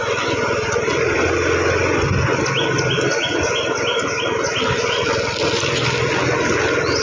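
A small motor vehicle's engine running steadily at low speed. A bird calls in a quick run of short chirps, about four a second, from about two to four and a half seconds in.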